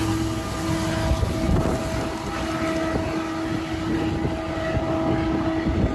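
CN intermodal freight train passing slowly: a steady rumble with a held droning tone, broken by a couple of knocks about a second in and near the end.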